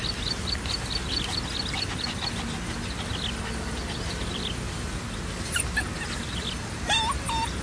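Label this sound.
puppy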